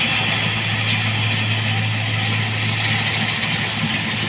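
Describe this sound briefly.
New Holland 1545 combine harvesters running under load while harvesting rice: a loud, steady engine drone with a strong low hum and dense mechanical noise from the machine.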